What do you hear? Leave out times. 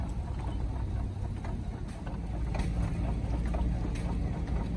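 6 hp International Harvester Famous hit-and-miss engine running, its flywheels spinning.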